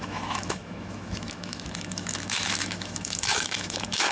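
Silver foil trading-card pack wrapper being crinkled and torn open by hand, in a few short rips, the loudest near the end.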